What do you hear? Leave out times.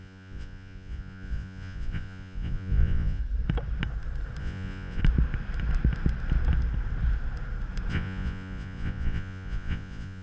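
Wind buffeting a bike-mounted action camera's microphone while a bike rides over snow, with tyre noise on the snow and frequent sharp knocks and rattles from bumps.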